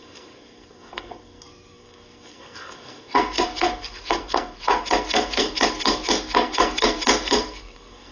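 An orange rubber mallet taps an ATI Super Damper crankshaft pulley about twenty times in quick, even succession, four or five blows a second, starting about three and a half seconds in. It is driving the damper onto the crankshaft snout, whose clearance is super tight.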